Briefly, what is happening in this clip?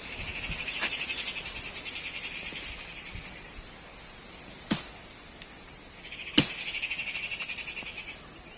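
Steady high-pitched drone of insects.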